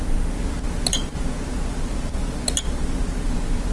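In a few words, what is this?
computer mouse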